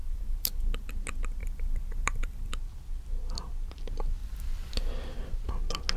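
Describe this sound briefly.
Close-up wet mouth clicks and lip smacks at a microphone, many soft separate clicks.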